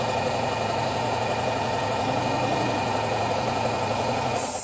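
Shop air compressor running with a steady motor hum, switched on again by a small air leak. Near the end it cuts off as a burst of air hisses out.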